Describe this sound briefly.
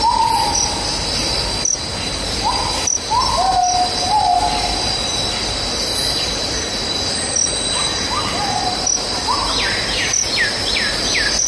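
Forest insects buzzing steadily at a high pitch.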